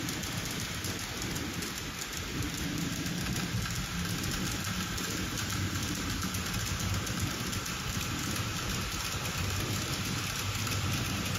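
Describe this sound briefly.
Model D51 steam locomotive and freight cars running along the layout track.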